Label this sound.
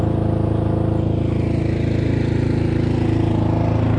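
engine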